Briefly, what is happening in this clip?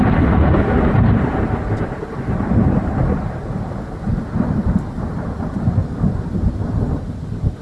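Thunder.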